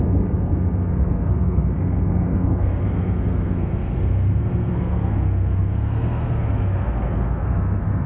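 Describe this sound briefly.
Steady low rumble of a moving road vehicle: engine hum and road noise.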